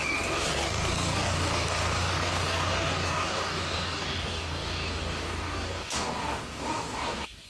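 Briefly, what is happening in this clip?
Toy farm tractor running, with a steady low engine-like hum.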